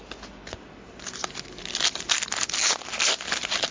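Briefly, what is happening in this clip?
Trading cards being shuffled through by hand.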